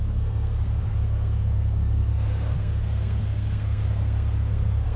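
Passenger ferry under way, its engine running with a steady low rumble.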